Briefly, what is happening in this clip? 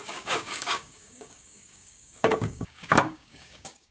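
Hand work on a wooden log beehive: runs of quick rubbing and sawing strokes on wood, broken up by sharp knocks and taps.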